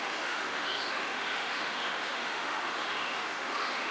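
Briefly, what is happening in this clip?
Wild birds chirping and singing: many short high chirps.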